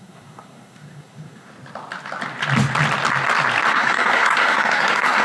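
An audience applauding: near silence at first, then clapping starts about one and a half seconds in and quickly builds into steady applause.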